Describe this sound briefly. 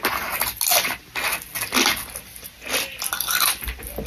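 Crunching and chewing of Doritos tortilla chips, close to the microphone.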